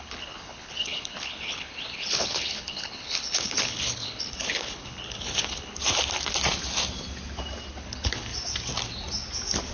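Footsteps crunching irregularly on a forest track, busiest in the middle. Behind them, birds give small high chirps and a thin high whistle that is held and repeated.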